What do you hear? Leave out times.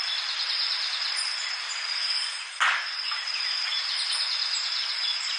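Tropical night-insect chorus.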